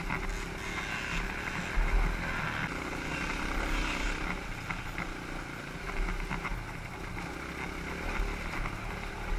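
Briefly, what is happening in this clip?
Dirt bike engine running, its level rising and falling, under gusty low wind rumble.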